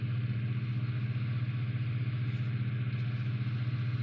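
Steady low hum with a buzzing edge, even in pitch and level, from a running machine or electrical equipment.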